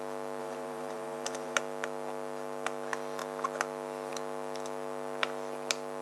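Scattered light clicks and ticks of a flat-blade screwdriver working against a small brass main jet in a carburettor body as the jet is screwed back in, over a steady background hum.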